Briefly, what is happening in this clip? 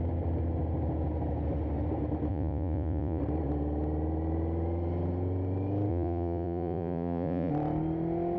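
Motorcycle engine under way: holding a steady speed.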